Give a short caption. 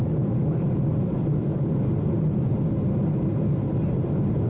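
Jet airliner cabin noise in flight: a steady low rush of engine and airflow heard from a window seat.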